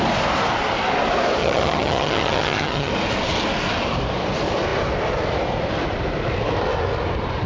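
F/A-18 fighter's twin jet engines at full power as it launches off the carrier deck and climbs away: a loud, steady rush of jet noise that drops off a little near the end.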